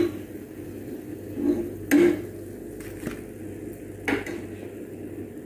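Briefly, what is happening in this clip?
A metal slotted spatula clinking against a plate of fried medu vadai several times.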